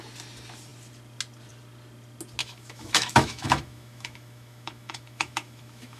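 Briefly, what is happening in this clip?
Scattered plastic clicks and knocks from handling and fitting together the plastic housing of an electric desoldering gun.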